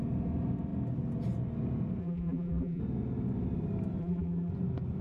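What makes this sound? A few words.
vehicle interior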